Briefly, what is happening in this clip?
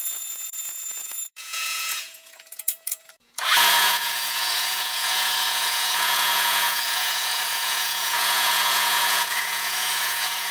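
Belt sander running steadily while a welded aluminum part is pressed against the abrasive belt, a dense grinding hiss over the motor's hum.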